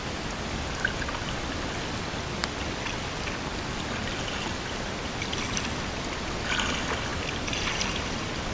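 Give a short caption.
Kayak paddling on a river.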